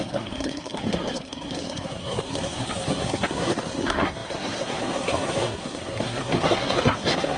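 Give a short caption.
Wind rushing over the microphone of a handlebar-mounted camera on a road bike ridden at racing speed, with tyre and road noise beneath, rising and falling in loudness.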